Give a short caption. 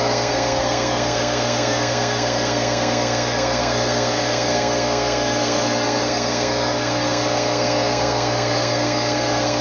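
Little Wonder Optimax walk-behind blower running steadily at full throttle, its engine and fan blasting pine needles across the ground. The pitch and loudness hold constant throughout.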